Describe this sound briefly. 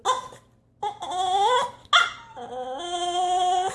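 French bulldog puppy whining and yowling in about four calls that waver up and down in pitch, the last one held longest.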